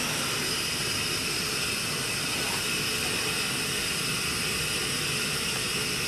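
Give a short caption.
Steady, unbroken hiss of carbon dioxide gas flowing into a small-animal euthanasia chamber.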